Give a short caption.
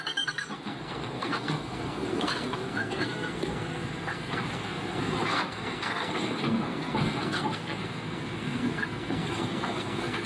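Excavator running steadily at a work site, with repeated clanks and rattles of the bucket and stone through the engine noise.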